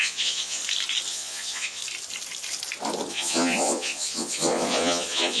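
Water spraying from a garden hose onto a car's bodywork, a soft hiss and patter as the car gets its first rinse before shampooing. About halfway in, a faint indistinct voice-like murmur joins it.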